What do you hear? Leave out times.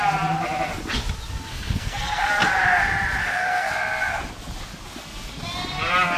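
A flock of sheep bleating, several overlapping calls one after another, one of them long and drawn out.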